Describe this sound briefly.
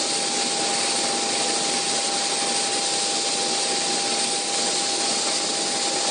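Cabin noise inside a Bell 430 twin-turboshaft helicopter in flight: a loud, steady rush of engine and rotor noise with a constant whining tone held throughout.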